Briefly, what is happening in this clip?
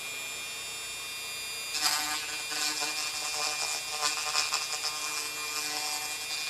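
Corded Dremel rotary tool running at low speed with a steady high whine, its small bit grinding in uneven bursts as it cuts old epoxy out of the balsa wood block at an armature joint.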